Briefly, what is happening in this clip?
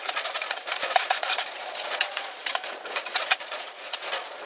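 Metal scraping and clattering: a scraper and hand tools scraping iron slag and fine iron sludge out of a drained CNC plasma table's water tray into a steel bin. A dense, unbroken run of quick scrapes and knocks.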